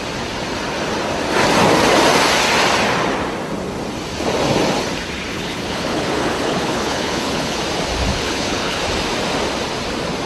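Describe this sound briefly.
Underwater water noise heard through an action camera's housing: a steady rushing hiss that swells louder several times, with a few faint ticks.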